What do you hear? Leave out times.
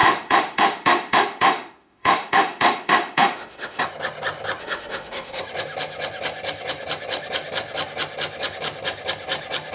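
A hammer striking a copper piece held over a steel stake, in quick runs of about seven ringing blows with short pauses between runs.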